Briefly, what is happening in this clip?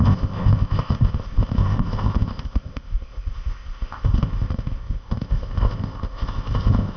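Continuous low wind rumble with dense, irregular rattling and knocking, as from moving fast downhill over rough, rocky ground.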